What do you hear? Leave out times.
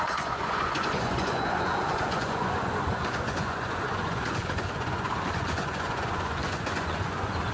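A 15-inch gauge steam train running past close by, the wheels rattling on the rails.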